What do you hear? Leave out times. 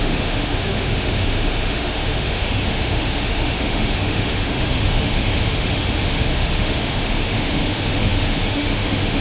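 A 2015 Renault Duster driving on a paved road, heard from inside the cabin: a steady rumble and road noise.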